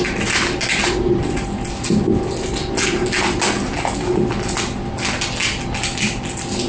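Plastic cling film crinkling and adhesive tape being pulled and wound around a cling-film-wrapped chicken roulade to seal it. It comes as a dozen or so short, irregular crinkling bursts.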